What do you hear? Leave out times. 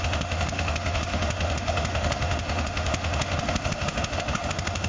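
Old pull-start tractor engine chugging under load with distinct, evenly spaced firing beats.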